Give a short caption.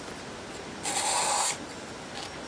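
Soft black charcoal pencil drawing on a painted paper page.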